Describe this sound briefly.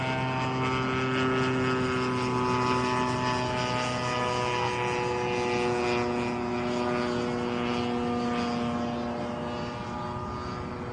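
Propeller drive of the Porter OctaQuadPlane, a large model quadplane, flying its fixed-wing cruise leg overhead.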